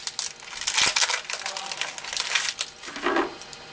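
Plastic card-pack wrapper crinkling and tearing as a trading-card pack is ripped open and handled, in quick crackles with one louder rip about a second in; it stops about three seconds in.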